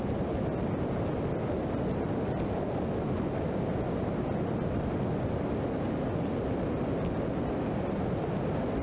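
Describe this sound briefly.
Performance powerboat running at speed on open water: a steady, loud rush of wind, water and engine noise with no change in level, heard from its deck.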